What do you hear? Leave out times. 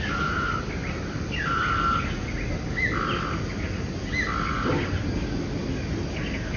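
Outdoor ambience of many short bird chirps scattered over a steady low background rumble.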